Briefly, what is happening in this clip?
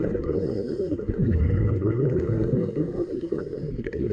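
Underwater sound heard through a camera housing.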